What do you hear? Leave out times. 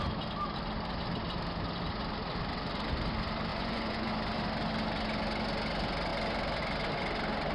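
Engine of a First World War army lorry running as the lorry drives slowly, with people's voices around it.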